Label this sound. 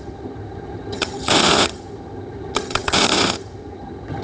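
MIG welder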